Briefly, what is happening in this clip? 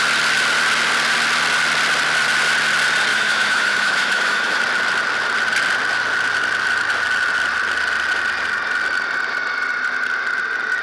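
Wind rushing over a motorcycle-mounted microphone, with a BMW R1200GS boxer-twin engine running underneath and a steady high-pitched whine throughout.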